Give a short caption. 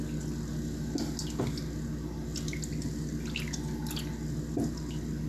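Olive oil heating in a nonstick pan, with about five sharp pops or ticks.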